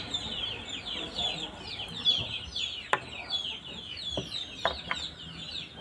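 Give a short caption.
Angle grinder running steadily with a high whine, its disc grinding rust off steel locking pliers.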